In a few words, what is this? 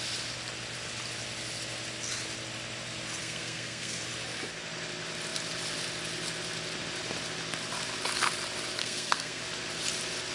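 machine hum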